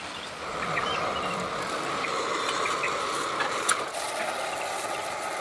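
Portable gas burner flame hissing steadily, with a few light metallic clicks from tongs handling the clay crucible cover.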